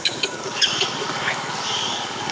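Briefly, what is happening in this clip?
Long-tailed macaques foraging.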